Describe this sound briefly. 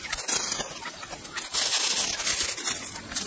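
Grass rustling and tearing as it is handled and pushed through by hand, a run of irregular crackling noises.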